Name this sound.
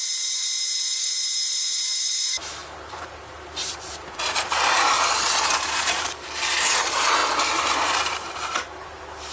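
drill press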